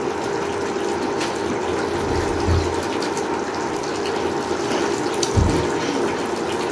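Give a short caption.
Sauce simmering in a pan on a cooktop: a steady bubbling, watery hiss over a low hum.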